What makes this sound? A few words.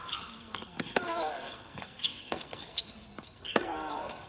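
tennis ball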